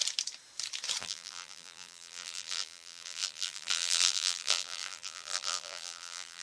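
Packaging being handled and unwrapped around rifle parts: crinkling in irregular bursts with a few sharp clicks, loudest about three and a half seconds in.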